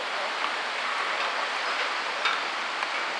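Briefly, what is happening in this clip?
Heavy rain falling as a steady hiss, with the odd sharper tick of a single drop.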